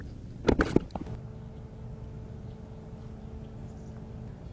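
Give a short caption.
RV toilet being flushed repeatedly, giving short surges of rushing water several times over.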